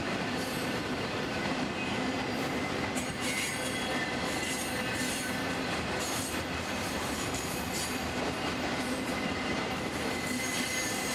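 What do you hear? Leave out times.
Intermodal freight train's loaded container and trailer cars rolling steadily past, steel wheels squealing on the rails with clicks and clatter over the rail joints.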